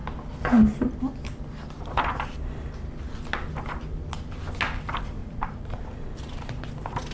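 Pencil scratching on a paper character sheet, with small irregular handling clicks on a table. A brief murmured voice comes about half a second in.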